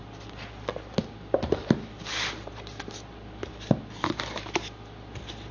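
Books being handled and stacked on a wooden table: scattered light knocks as they are set down, and a brief sliding rustle about two seconds in.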